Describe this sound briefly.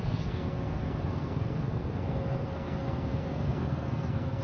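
Steady city road-traffic noise, a continuous low rumble of passing engines with a faint hum running through it.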